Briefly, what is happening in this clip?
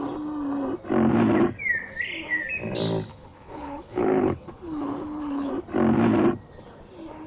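Birds chirping over a quiet background.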